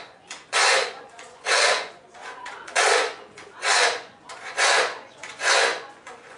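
Hand file rasping across the teeth of a Peugeot rip saw in short, even strokes about once a second, about eight strokes in all: the saw being sharpened, two file strokes to each tooth.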